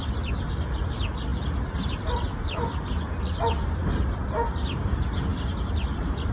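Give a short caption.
Birds chirping.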